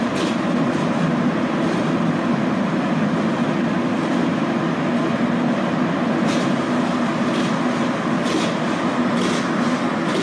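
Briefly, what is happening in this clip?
Montreal metro Azur (MPM-10) rubber-tyred train running at speed through a tunnel, heard from inside the car: a steady rolling rumble and motor hum.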